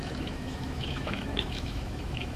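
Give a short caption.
Wet mouth sounds of a person eating noodles: chewing and slurping strands in.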